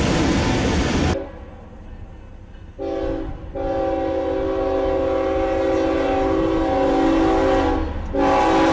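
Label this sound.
train horn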